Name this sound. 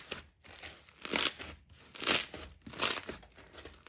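slime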